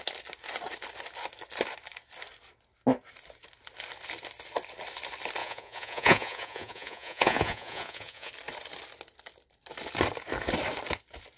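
Packaging being unwrapped by hand: a padded mailer and the wrapping inside it crinkling and crackling, with a loud sharp tear about halfway through and two brief pauses.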